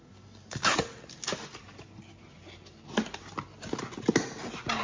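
Cardboard box being worked open by hand: scraping and rustling of the flaps and tear-tab, with several sharp knocks, the loudest about half a second in and again near the middle and end.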